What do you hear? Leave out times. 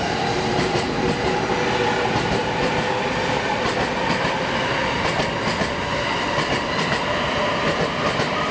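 Electric commuter trains running through the station, wheels clicking over rail joints, with the traction-motor whine of a JR E217 series train climbing in pitch as it pulls away and accelerates.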